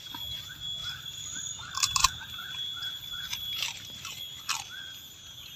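Crunching and chewing of a crispy snack: a few sharp crunches, two close together about two seconds in and more near the end, between quieter chewing.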